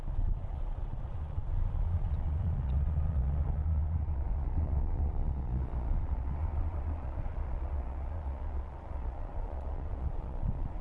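Boeing 757-200 with Rolls-Royce RB211-535E4 engines slowing on its landing rollout: a loud, steady low rumble.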